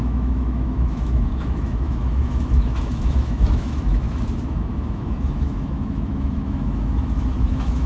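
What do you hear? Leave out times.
Inside a moving Scania N230UB OmniCity single-deck bus: its five-cylinder diesel engine runs with a steady low drone under road and tyre noise.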